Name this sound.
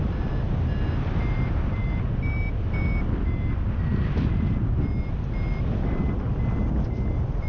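variometer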